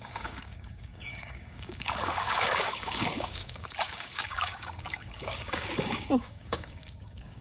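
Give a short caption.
Shallow muddy water sloshing and splashing as a person wades and handles a mud crab.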